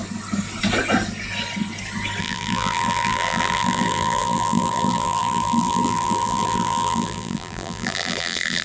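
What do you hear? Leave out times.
Hot air rework station blowing on a phone logic board while a chip is reflowed back onto its pads.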